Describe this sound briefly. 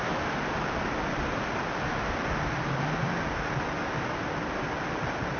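Steady rushing noise of a windstorm, wind blowing through the trees.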